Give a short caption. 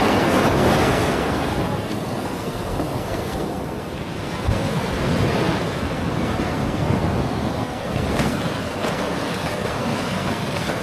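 Small waves breaking and washing up on a sandy shore.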